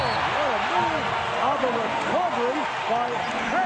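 Basketball arena crowd cheering after a basket: a steady roar with many voices shouting over it. It cuts off suddenly at the end.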